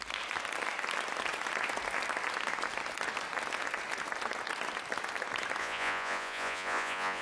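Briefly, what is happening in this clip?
Audience applauding.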